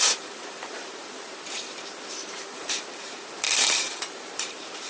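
Small wood screws being picked up and handled on a laminated chipboard board: a sharp click just after the start, a few light ticks, and a brief scraping rattle a little before four seconds in, followed by two more small clicks.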